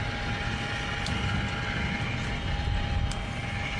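Motor of a powered roof vent in a camper van running steadily as it closes and lowers the vent lid: a steady whine over a low rumble, with a couple of faint clicks.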